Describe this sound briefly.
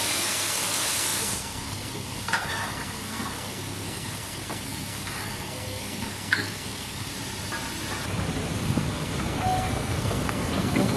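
Narrow-gauge steam locomotive.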